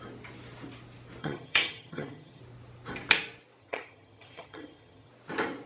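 A stainless steel kettle being handled and wiped on a gas stove's grate: a few sharp metal knocks and clanks as it is shifted and its handle moves, with the rubbing of a cloth between them.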